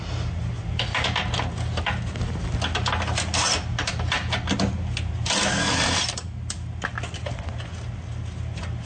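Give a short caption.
Tools clicking and clanking on metal as a 13 mm brake line bracket bolt is loosened.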